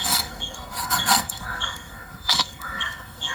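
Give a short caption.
Knife scoring a raw fish on a wooden chopping board: soft scraping and rubbing.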